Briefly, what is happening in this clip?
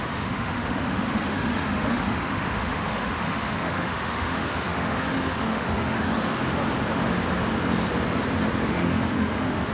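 Steady hum of distant road traffic.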